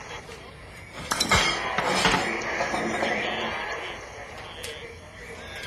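A few glass clinks and knocks about a second in, followed by a louder stretch of noise lasting about two seconds.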